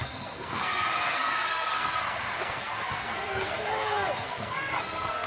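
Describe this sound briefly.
Basketball game on a hardwood gym floor: sneakers squeak in many short chirps as players run, the ball knocks on the floor, and voices carry around the gym.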